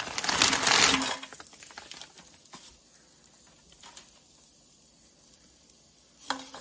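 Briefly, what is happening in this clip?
Frozen French fries poured into an air fryer basket.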